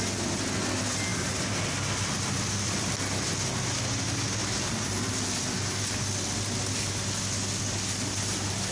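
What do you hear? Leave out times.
A steady low machine hum.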